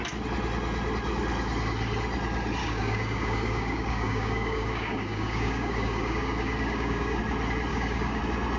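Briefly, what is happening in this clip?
Daewoo Solar 200W wheeled excavator's diesel engine running steadily under working load as the machine digs, swings and dumps soil with its bucket.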